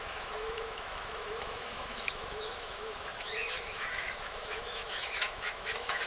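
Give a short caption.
White domestic ducks calling quietly.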